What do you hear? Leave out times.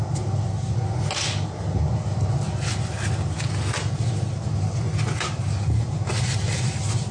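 Scattered light knocks and clicks of hands handling a small plastic tool and tissue while cleaning old thermal paste off a laptop CPU, over a steady low hum.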